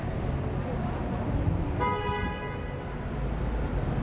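A vehicle horn sounds once halfway through, a steady tone lasting about a second, over the steady noise of street traffic.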